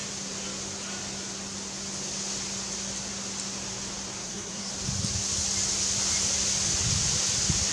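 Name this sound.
wind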